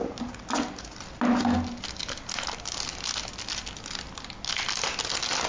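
Thin plastic wrapping crinkling as it is peeled off a mobile phone battery, among scattered handling clicks. A sharp click comes about one and a half seconds in, and the crinkling is densest near the end.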